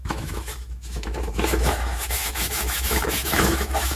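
A hand rubbing and smoothing a large sheet of thin white paper flat against a wooden tabletop, a dry, scratchy rustle that gets louder about one and a half seconds in.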